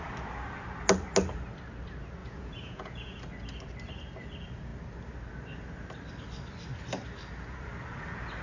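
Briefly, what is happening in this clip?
Hands working a roof-rack foot and its tightening tool: a few light handling clicks.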